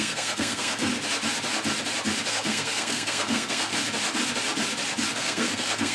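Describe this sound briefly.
Maroon abrasive scuff pad scrubbed in rapid back-and-forth strokes over a wet painted truck fender, wearing through the turquoise top coat so the black coat beneath starts to show for a fake patina finish.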